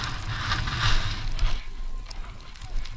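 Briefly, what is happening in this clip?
Snow hissing in swells as the rider turns through deep powder, over a steady low rumble of wind buffeting the head-mounted microphone.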